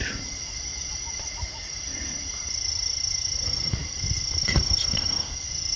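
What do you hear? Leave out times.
Insects trilling, crickets or similar, a steady high-pitched chorus.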